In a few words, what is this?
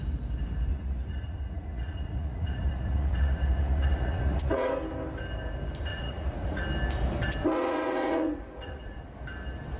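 train horn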